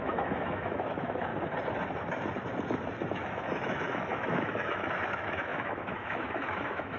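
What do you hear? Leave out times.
Horse-drawn carriage going by, its hooves and wheels making a dense, steady clatter.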